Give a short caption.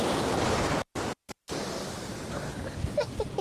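Ocean surf breaking and washing up a sandy beach.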